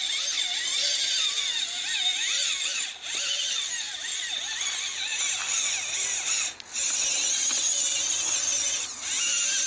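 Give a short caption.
Radio-controlled scale truck's electric motor and gears whining, the pitch rising and falling with the throttle and cutting out briefly a few times as it crawls through creek water.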